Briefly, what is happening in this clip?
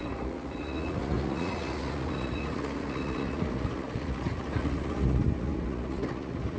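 Forklift engine running under load as it lifts and carries a heavy machine to a truck bed.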